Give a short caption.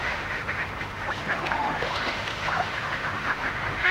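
A flock of mallard ducks calling on a pond: many short, overlapping quacks and calls, with no single call standing out for long.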